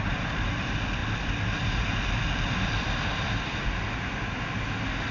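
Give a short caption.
Steady rush of airflow buffeting the camera microphone during a paraglider flight, a low rumbling wind noise, with a faint high tone coming and going over it.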